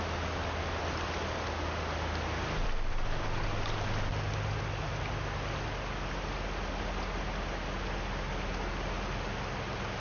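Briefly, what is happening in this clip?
Steady rush of a river running high over riffles.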